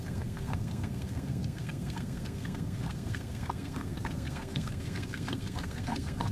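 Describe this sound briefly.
A mare being hand-milked.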